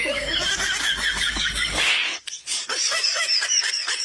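High-pitched laughter after a punchline. A wavering laugh runs over a low hum for about two seconds, then after a short noisy rush it turns into a rhythmic laugh of about four 'ha's a second.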